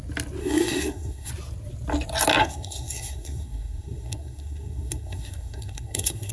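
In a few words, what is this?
hand tools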